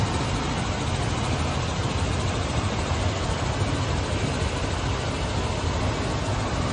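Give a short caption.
Robinson R44 helicopter in flight, heard from inside the cabin.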